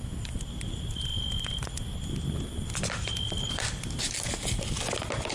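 Crinkling and crunching handling noises with clusters of sharp clicks in the second half, as of crinkly packaging being handled. Behind them a cricket trills at one high pitch, on and off.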